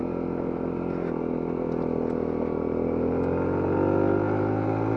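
Dax-style mini motorcycle's single-cylinder engine running under way, its note sagging slightly and then picking up again near the end.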